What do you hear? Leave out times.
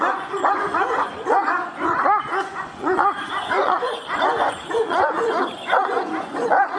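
Two Kangal shepherd dogs barking aggressively at each other while straining on their leashes: a rapid, continuous stream of deep, overlapping barks.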